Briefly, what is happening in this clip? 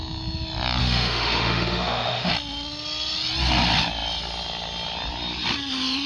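Blade Fusion 700 electric RC helicopter in flight: a motor and rotor whine that keeps rising and falling in pitch. Several loud swishing surges of rotor-blade noise come during the harder manoeuvres.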